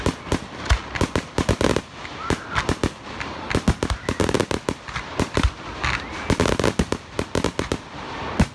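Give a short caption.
Fireworks going off.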